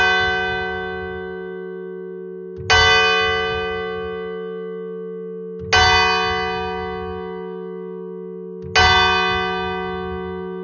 Le Touquet - Paris Plage
église Ste Jeanne d'Arc
Tintement.